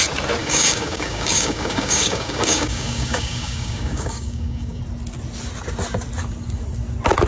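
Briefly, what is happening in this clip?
Clicks, knocks and rattles of hand work in a car's engine bay as the plastic fan shroud and its clips are worked loose.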